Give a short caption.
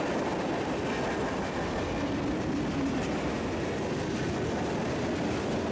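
CSX freight train's tank cars and boxcars rolling past at speed: a steady, loud rumble of steel wheels on rail with clickety-clack over the rail joints, mixed with the hiss of heavy rain.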